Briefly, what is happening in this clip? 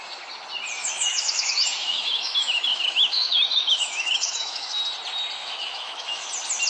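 Birdsong: several songbirds singing over one another in a steady run of chirps, trills and whistled phrases, over a continuous rushing background noise.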